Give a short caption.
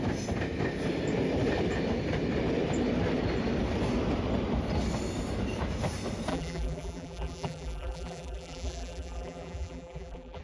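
Model train running past on the layout.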